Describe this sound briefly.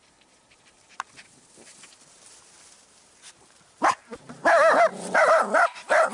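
Cairn terrier puppies barking while they play-fight.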